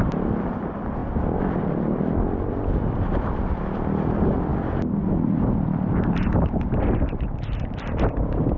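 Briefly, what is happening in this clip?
Strong wind buffeting the microphone, a loud low rumble that rises and falls in gusts.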